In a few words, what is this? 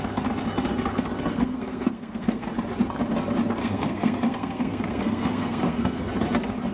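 food processor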